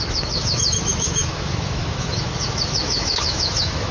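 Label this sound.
bird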